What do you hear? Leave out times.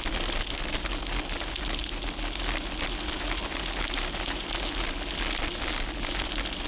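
Riding noise of a Gary Fisher Tassajara mountain bike picked up by a camera taped to its handlebars: a steady crackling rumble of tyres on the road and the mount vibrating, with many small clicks and rattles.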